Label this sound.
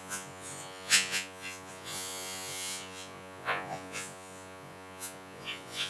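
laptop keyboard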